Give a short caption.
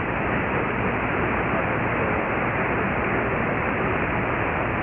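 Heavy, steady shortwave static from an Icom IC-R8600 receiver in AM mode tuned to a weak signal on 15140 kHz. A man's voice from the broadcast lies faintly under the hiss, too weak to make out.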